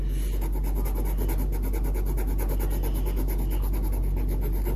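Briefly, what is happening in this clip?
Felt-tip marker scratching and rubbing on paper in rapid back-and-forth strokes as an area is coloured in, over a steady low hum.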